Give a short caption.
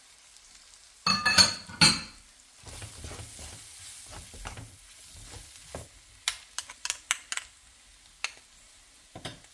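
Browned chicken pieces sizzling in a ceramic nonstick frying pan while a plastic spatula stirs and scrapes a dry spice mix through them.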